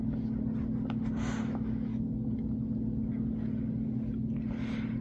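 Room tone with a steady low electrical-sounding hum, and two soft hissy swells, one about one and a half seconds in and one near the end.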